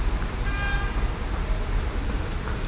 Löhrrondell, square, Koblenz, Deutschland - Löhrrondell 2
Binaural recording of the square. Second of several recordings to describe the square acoustically. Here is a dialogue between some people audible, someone tries to sell something.
Koblenz, Germany, May 2017